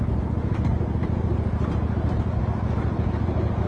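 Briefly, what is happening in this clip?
Miniature ride-on train running steadily, a continuous low rumble of its motor and wheels heard from aboard.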